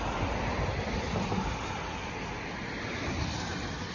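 A car passing on the adjacent road bridge, its tyre and engine noise on the wet road surface heard as a steady rush that slowly fades.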